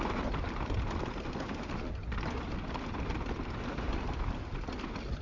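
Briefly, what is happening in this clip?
Wind rushing over the camera microphone while a Specialized Demo downhill mountain bike runs fast over loose dirt and rocks. Under the wind the knobby tyres crunch and the chain and frame rattle with constant small clicks.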